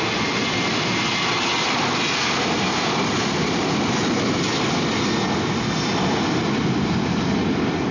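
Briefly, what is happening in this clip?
Boeing 737 jet engines spooling up for the takeoff roll.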